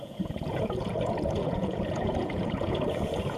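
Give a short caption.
Scuba regulator breathing heard underwater.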